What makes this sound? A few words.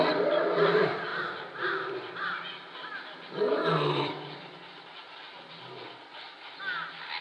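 lion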